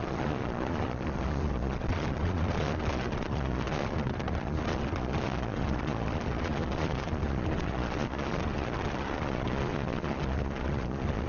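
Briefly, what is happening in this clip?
Wind buffeting the microphone over the rush and splash of water along the hull of a Grand Soleil 39 sailing yacht heeled under sail. The noise is steady and low-heavy.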